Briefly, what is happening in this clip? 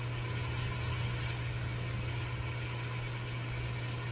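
Steady low machine hum.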